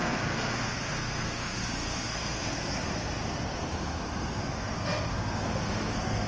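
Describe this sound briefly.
Surf breaking and washing up a sand beach, a steady rushing, with wind buffeting the microphone.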